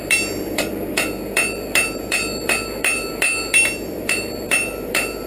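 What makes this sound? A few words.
hammer and anvil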